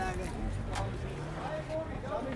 Abastumani St, Tbilisi, Georgia - Tbilisi Desertir Market
Walking through the Tbilisi Desertir open market in the morning with a Zoom H4N Pro, holding it horizontally pointing in front of me
Georgia / საქართველო, December 2019